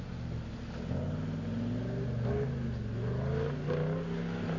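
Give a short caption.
Toyota LandCruiser 76 series wagon's engine revving hard under load as it drives out of a creek and up a steep, muddy hill.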